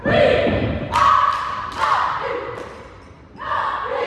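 A cheerleading squad shouting a chant in unison in four loud bursts, with heavy thuds on the floor mat.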